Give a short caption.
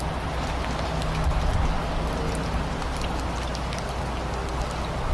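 Water drops pattering: many scattered small ticks over a steady hiss, with a low steady rumble underneath.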